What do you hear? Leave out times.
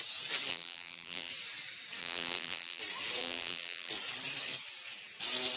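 Electric chipping hammer hammering at a steady rapid rattle as it chisels old ceramic wall tiles off concrete, the tiles cracking away in pieces.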